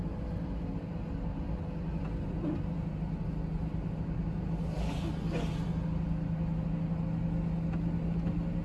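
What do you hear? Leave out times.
Steady road and engine noise inside a moving car.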